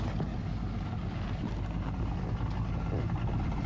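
Yamaha 70 outboard motor idling with a steady low hum, with a couple of short knocks about half a second and one and a half seconds in.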